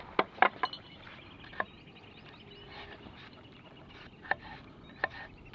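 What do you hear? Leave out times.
Kitchen knife cutting raw potato into cubes on a wooden cutting board: several sharp knocks at irregular intervals. Faint birdsong chirps in the background.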